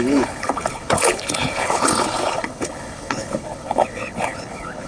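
Scattered knocks and light splashes around a small fibreglass boat on calm water as a bamboo punting pole is worked and a nylon fishing net is handled; the sharpest knock comes about a second in. A brief wavering call at the very start.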